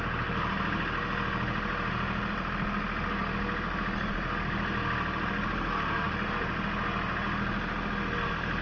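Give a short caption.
Compact tractor engine running steadily as the tractor drives along a dirt track.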